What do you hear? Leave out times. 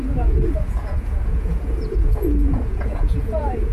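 Pigeons cooing over and over, with low wavering calls.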